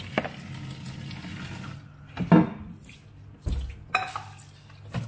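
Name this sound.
metal strainer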